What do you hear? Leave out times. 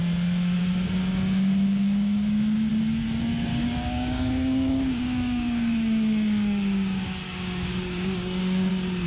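BMW S1000RR's inline-four engine heard onboard at track pace. Its pitch rises under acceleration and falls back when the throttle is rolled off, several times.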